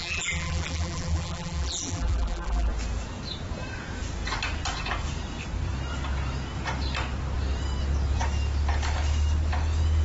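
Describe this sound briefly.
Scattered light metallic clicks of a spanner working the rear brake pedal's free-play adjuster, over a low steady hum, with faint small-bird chirps throughout.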